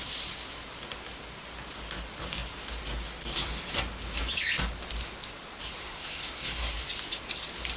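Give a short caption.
Printed paper rustling and crinkling as hands fold and crease it into an origami model, in irregular crisp bursts.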